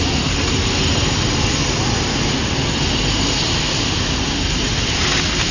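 Steady low rumbling background noise with a hiss over it, with no distinct event standing out.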